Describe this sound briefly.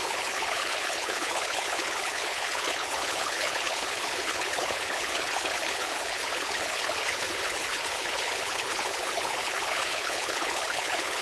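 Steady, even rushing hiss with no rhythm or change.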